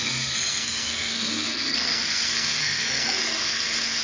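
Stick-welding arc from a 7018 electrode on steel pipe: a steady hiss.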